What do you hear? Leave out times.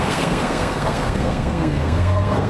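Small river boat's outboard motor running steadily under the boat way, with heavy wind buffeting the microphone and water rushing past the hull.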